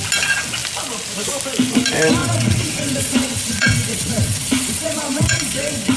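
Blackened salmon and shrimp sizzling in a hot cast-iron grill pan, with a metal utensil clicking sharply against the pan about four times as the pieces are lifted and turned.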